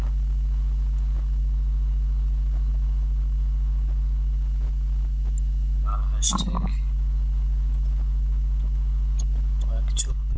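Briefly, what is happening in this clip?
Loud, steady low electrical mains hum picked up in the microphone's recording chain.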